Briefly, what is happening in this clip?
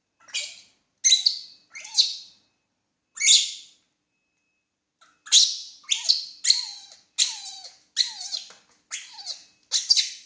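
Baby macaque crying: repeated shrill screeching calls in bursts, some sliding down in pitch, broken by a few short pauses.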